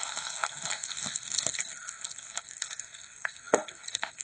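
Freshly added sliced onions frying in hot coconut oil in a clay pot: a fine sizzle that slowly fades, with scattered small pops and crackles.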